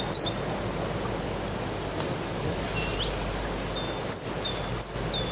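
A small songbird chirping over a steady rushing background noise. It gives a quick run of four high chirps at the start, then from about halfway several short two-part calls, each a high note stepping down to a lower one.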